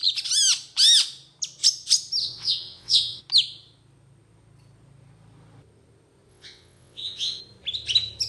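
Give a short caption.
Caged long-tailed shrike (cendet) singing loudly: a fast string of sharp chattering and whistled notes.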